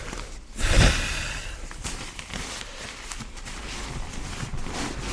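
Nylon pump sack being swung open to catch air, a loud fabric whoosh about half a second in, then crinkling and rustling as it is gathered shut and squeezed to push air into a Therm-A-Rest NeoAir XTherm Max sleeping pad.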